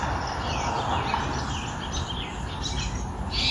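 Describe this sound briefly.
A chorus of small songbirds chirping and calling in short, overlapping notes throughout, faint and over a steady low background rumble.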